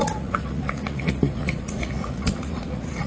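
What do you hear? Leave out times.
A dog eating: faint, irregular chewing and crunching of pieces of pork and dried pollack, with many short clicks of its mouth at the bowl.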